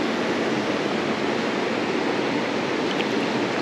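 Flowing river water rushing steadily, an even hiss that does not change.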